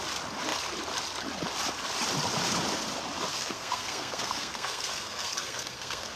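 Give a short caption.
Small Gulf of Mexico waves lapping in the shallows at the shoreline, a steady wash of noise, with wind on the microphone.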